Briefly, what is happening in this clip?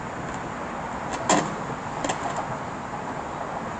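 Steady outdoor street background noise.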